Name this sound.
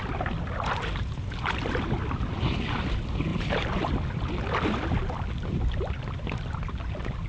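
water lapping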